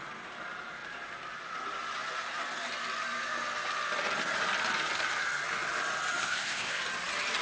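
Mantua Tyco HO-scale Santa Fe model locomotive running on the track: a small electric motor's whine with wheel and gear noise that wavers in pitch and grows louder from about two seconds in as the locomotive comes past.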